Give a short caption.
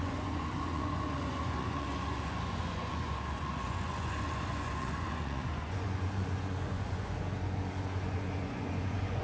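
Heavy diesel earthmoving machinery (bulldozer and excavators) working.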